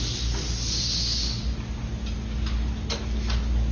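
Repair-shop background noise: a steady low hum, a hiss lasting about a second and a half near the start, and a few scattered light clicks.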